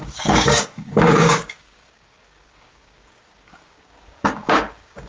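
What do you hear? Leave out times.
Metal scraping and clattering of a screwdriver prying at a Yamaha Autolube two-stroke oil pump housing, in repeated short bursts.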